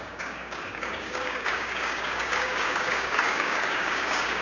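Audience applauding, a dense patter of many hands clapping that builds and is loudest about three to four seconds in.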